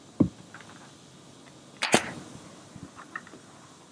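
A pneumatic upholstery stapler fires once about two seconds in, a sharp double crack with a short tail, driving a staple through the vinyl attachment flap into the plastic console lid frame. A dull knock comes just before, under half a second in.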